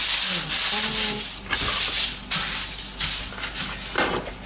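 Aluminium foil rustling and crinkling in a series of short bursts as it is handled over a baking tray.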